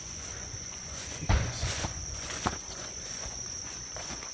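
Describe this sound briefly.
Footsteps pushing through tall weeds and brush.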